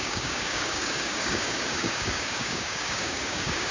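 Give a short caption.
Tall waterfall's steady rush of falling water, with gusts of wind buffeting the microphone in short low thumps.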